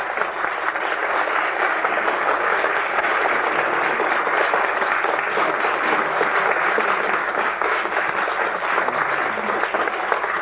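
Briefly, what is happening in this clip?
Opera-house audience applauding: dense, steady clapping.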